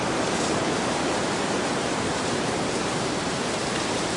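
Steady rushing wind noise with no distinct events.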